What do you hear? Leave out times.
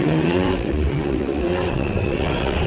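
Triumph Street Triple 675's three-cylinder engine running as the motorcycle rides a cone course, its pitch dipping and rising with the throttle.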